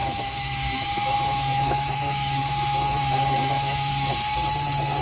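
Small electric motor of a Simplicity bias tape maker switching on and running with a steady whine, turning the cartridge as fishing line winds onto it.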